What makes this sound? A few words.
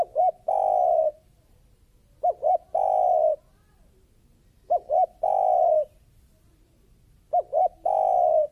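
dove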